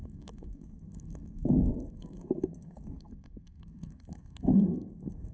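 Muffled underwater sound picked up by a camera held below the surface. A low rush comes about every three seconds, twice here, about one and a half and four and a half seconds in, over a steady low rumble and faint scattered clicks.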